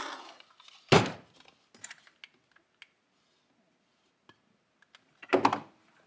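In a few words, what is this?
gas torch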